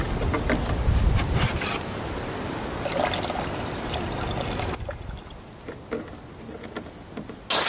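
Water trickling from the spigot of a plastic water jug into a silicone collapsible bowl, with wind rumbling on the microphone; the pouring stops about halfway through, and a few knocks follow near the end.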